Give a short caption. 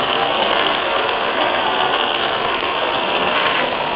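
Märklin model trains running on their track: a steady rushing rumble of wheels and motors, with a few faint clicks.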